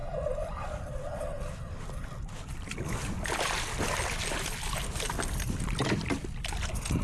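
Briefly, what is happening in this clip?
Knocks, clatter and rustling of a freshly caught fish being handled in a kayak.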